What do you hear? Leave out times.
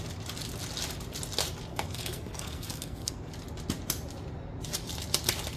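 Bubble wrap crinkling and rustling as bubble-wrapped packages are handled and packed into a cardboard box.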